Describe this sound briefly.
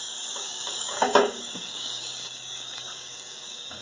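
Air hissing steadily out of a trailer tire's open valve stem with the valve core removed, fading slowly as the tire deflates.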